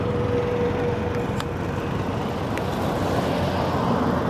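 Steady low road noise, like a vehicle moving on a rough road, with a faint steady whine during the first two seconds and a couple of light clicks.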